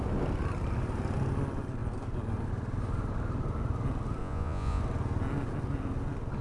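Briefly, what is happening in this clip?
Motorcycle engine running steadily while being ridden, with a heavy low rumble.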